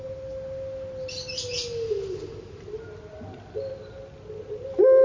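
A puter pelung (Barbary dove, Streptopelia risoria) cooing: one long drawn-out steady coo that sinks in pitch at its end, then, near the end, the start of a much louder coo. A brief high twitter comes about one and a half seconds in.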